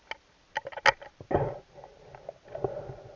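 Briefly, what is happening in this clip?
Muffled underwater knocks and clicks of a speargun being handled as its rubber bands are stretched and hooked into the shaft to load it.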